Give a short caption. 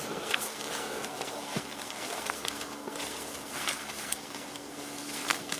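The zipper on an Eskimo ice-tent carry bag being worked open, with scattered small clicks and rustles of the bag being handled.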